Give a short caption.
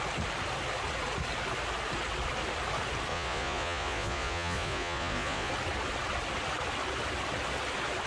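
Mountain stream running steadily.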